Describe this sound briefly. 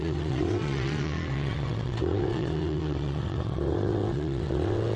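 Racing ATV engine running hard, its revs rising and falling over and over as the quad accelerates and backs off along the trail. Loud and unbroken.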